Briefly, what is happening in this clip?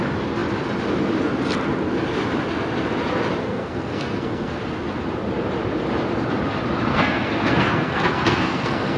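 Freight train of ethanol tank cars rolling past: a steady rumble of steel wheels on the rails, with clickety-clack at the rail joints and a brighter hiss from the wheels a few times.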